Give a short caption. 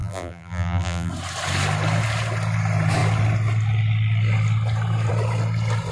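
Water splashing and sloshing as a bullock swims through a pond.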